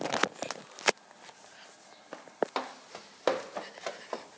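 Footsteps of a person walking on a hard platform surface: uneven single steps, with a sharp knock about a second in.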